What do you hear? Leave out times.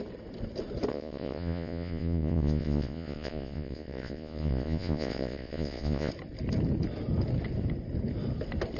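Mountain bike riding fast down a dirt trail: a steady low rumble of wind on the microphone and tyres over dirt, with frequent knocks and rattles from bumps.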